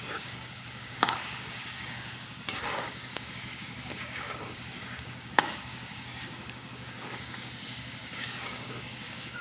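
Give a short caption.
A spoon stirring grated coconut and sugar in a metal pan over a wood fire, with a low steady sizzle as the sugar syrup cooks and four sharp clinks of the spoon against the pan.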